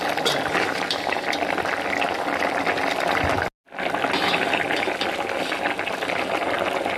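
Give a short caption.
Milk-based pasta payasam boiling in a steel pot: a steady bubbling crackle.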